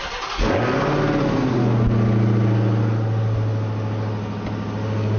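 Supercharged 6.2-litre HEMI V8 of a 2020 Dodge Charger SRT Hellcat Widebody starting up: a brief crank, then the engine catches with a loud flare about half a second in and settles down to a steady idle.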